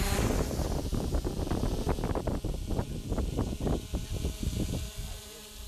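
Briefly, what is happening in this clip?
Small quadcopter drone taking off right beside the microphone.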